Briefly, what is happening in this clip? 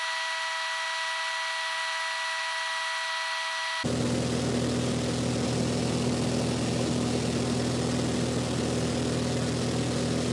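Cabin drone of a Cessna 182Q Skylane in flight: its six-cylinder piston engine and propeller make a steady hum with rushing wind noise.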